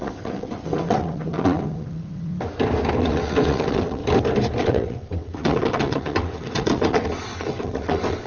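Screws being turned by hand with a nut driver into a refrigerator's freezer evaporator cover: faint clicks and scraping in a few short spells.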